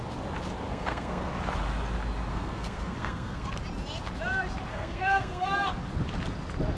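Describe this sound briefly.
Steady low outdoor rumble at the seaside.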